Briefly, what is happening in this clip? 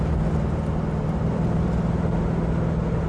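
Car engine and road noise heard from inside the moving car's cabin.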